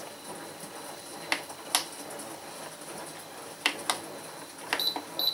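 Sharp clicks in pairs, then two short high-pitched beeps near the end, typical of the programmable countdown control panel of a Crock-Pot slow cooker being set.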